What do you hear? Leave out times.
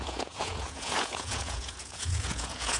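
Soaked, softened soap bars squeezed and crushed by rubber-gloved hands in thick suds: irregular wet squishing and crackling of foam.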